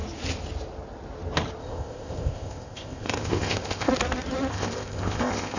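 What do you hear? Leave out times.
Honeybees buzzing around an opened hive, with a few light knocks.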